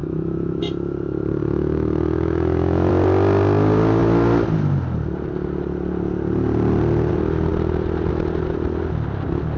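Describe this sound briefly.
Motorcycle engine running under way, heard close up from a camera on the bike.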